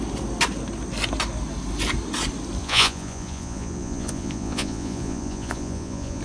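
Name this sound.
ambient noise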